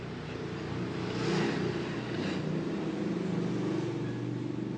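An engine running steadily, growing louder about one and a half seconds in.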